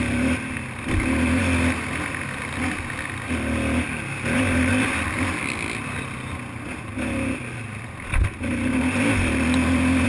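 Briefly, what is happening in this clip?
Racing quad (ATV) engine revving up and falling off again and again.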